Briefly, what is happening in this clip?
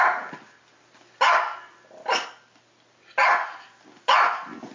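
Pomeranian puppy barking repeatedly at a Chucky doll, about a dozen short, sharp barks in uneven groups with brief pauses between them.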